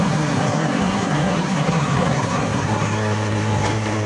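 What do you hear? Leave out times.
Vanden Plas Princess 4-Litre R's Rolls-Royce straight-six engine idling steadily, with a constant low hum.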